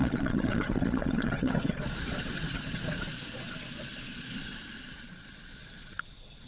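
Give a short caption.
A scuba diver breathing underwater through a regulator.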